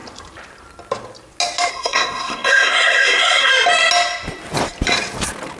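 Metal ladle stirring mutton curry in a pressure cooker, scraping and knocking against the pot with several sharp clinks. About midway a high, wavering pitched sound runs for about a second and a half and is the loudest part.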